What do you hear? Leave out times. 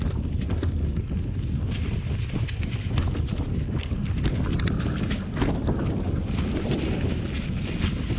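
Wind buffeting the camera microphone as a mountain bike rolls along a leaf-covered dirt singletrack, with frequent clicks and rattles from the bike jolting over bumps.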